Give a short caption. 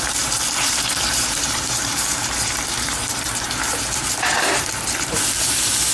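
Jaggery syrup bubbling and sizzling in a pan while a wooden spatula stirs mashed dal into it.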